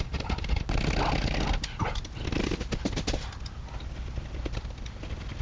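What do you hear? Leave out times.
Irregular knocks and clicks from hands-on work.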